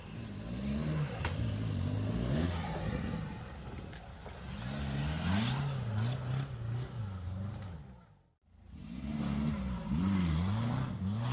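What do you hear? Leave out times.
Off-road 4x4's engine revving hard and easing off again and again under heavy load as it crawls through a muddy creek gully.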